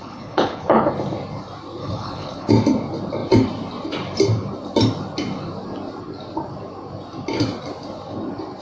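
Screwdriver turning a screw into a wine bottle's cork: irregular metallic clicks and clinks of the tool against the screw and the glass bottle, the loudest about half a second in and again about two and a half seconds in.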